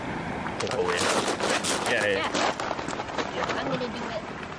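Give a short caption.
The Bow River running steadily over a shallow cobble shore.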